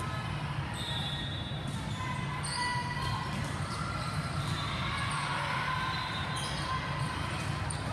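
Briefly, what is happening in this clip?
Indoor volleyball being played: the ball is struck and bounces several times on a hard court, with short high sneaker squeaks and background chatter in a large hall.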